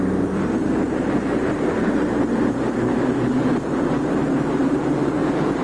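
Two monster truck engines running hard at full throttle as the trucks race side by side over dirt jumps, one of them the diesel-powered Texas Toy, as a loud, steady, dense engine noise.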